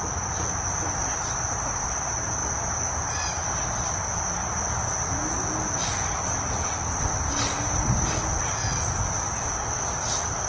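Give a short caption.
Steady high-pitched chirring of a cricket chorus. Scattered light scuffs and thumps come from two dogs wrestling in loose dirt.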